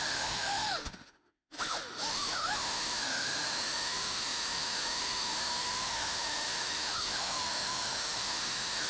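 FPV quadcopter's motors and propellers whining loudly, the pitch wavering up and down with throttle. About a second and a half in the sound drops away to almost nothing for about half a second, then comes straight back with quick rising sweeps as the motors spool up again.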